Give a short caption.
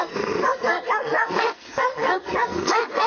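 Central Asian Shepherd Dog (Turkmen Alabai) barking rapidly and without a break, the territorial guarding bark of a livestock guardian dog warning off an intruder.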